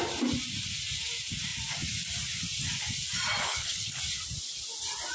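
Chopped onions frying in oil in a steel kadhai, sizzling steadily as they soften, over a low rumble. A metal spatula stirs and scrapes the pan now and then.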